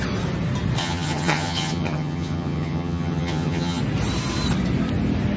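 Steady low background rumble with a few short clicks and clinks of a cordless drill and white metal table frame parts being handled during assembly, the sharpest click about a second in.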